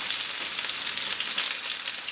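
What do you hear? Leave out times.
Potato-starch-coated chicken pieces sizzling steadily in hot oil in a frying pan, with a dense crackle of spattering oil, as they are turned with chopsticks.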